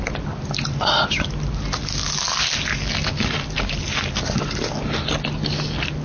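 Biting into the flaky puff-pastry crust of a beef Wellington. There is a small crunch about a second in and a louder crackling crunch around two and a half seconds in, followed by close-up chewing with many small clicks.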